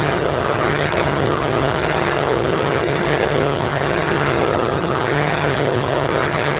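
Motorcycles circling inside a steel mesh globe of death, engines running hard, the sound swelling and fading about three times every four seconds as they lap.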